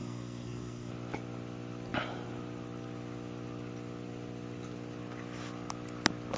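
Leslie Locke DF-36 ceiling fan running with a steady low motor hum. A faint click comes about one and a half seconds in and a few sharper clicks near the end.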